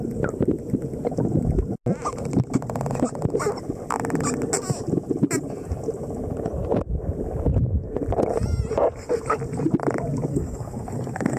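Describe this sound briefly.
Underwater sound among spinner dolphins.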